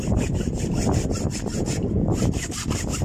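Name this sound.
hand saw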